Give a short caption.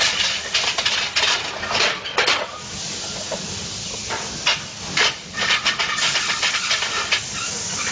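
Tyre factory machinery running.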